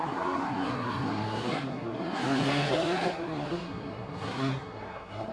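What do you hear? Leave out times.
Several small demolition-derby car engines revving hard, their pitch rising and falling as they overlap.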